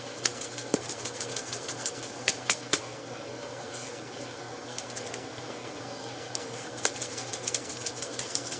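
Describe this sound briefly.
Seasoning jar shaken over a plate of fried chicken wings as lemon pepper is sprinkled on: scattered light ticks and taps.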